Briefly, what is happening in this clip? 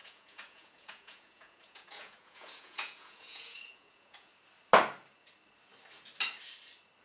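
Remington 870 pump-action shotgun being taken apart by hand: scattered metal clicks and rattles as the barrel comes off and the parts are handled.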